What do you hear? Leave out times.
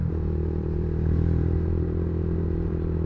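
Yamaha Vixion motorcycle's single-cylinder four-stroke engine running steadily while riding along at a constant speed, heard from the rider's seat with wind and road noise.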